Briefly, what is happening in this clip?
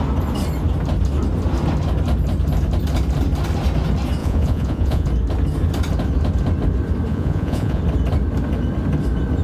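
Ship-to-shore container crane machinery heard from the operator's cab: a steady low rumble with scattered clicks and knocks as the trolley runs out over the ship and the spreader lowers down into the hold's cell guides.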